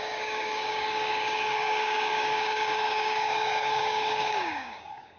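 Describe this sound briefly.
Handheld hair dryer blowing with a steady whine while hair is brushed straight.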